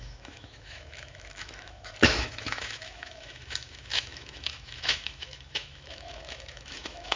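A paper envelope being cut open with a knife and handled: scattered crinkling and tearing of paper, with the loudest crackle about two seconds in.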